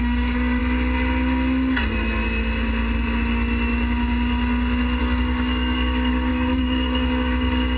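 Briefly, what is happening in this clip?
Race car engine heard from inside the cockpit under hard acceleration.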